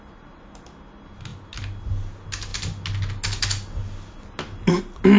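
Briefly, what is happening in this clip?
Computer keyboard keys and clicks, a scattered run of short taps.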